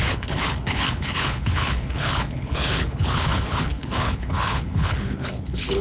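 Rubber grout float scraping grout across a tile backsplash in a quick series of short strokes, a few a second, easing off near the end.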